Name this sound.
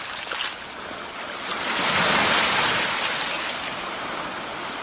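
waves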